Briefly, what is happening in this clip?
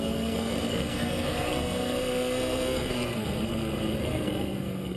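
Turbocharged 1600cc 16-valve four-cylinder engine of a Peugeot 106 GTi Turbo drag car, heard from inside the stripped cabin, running at fairly steady revs.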